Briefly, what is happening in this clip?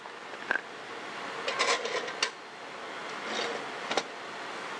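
Steady hiss of lab ventilation, with a scattering of light clicks and knocks from handling an analytical balance: its glass draft-shield door and plastic weighing dish.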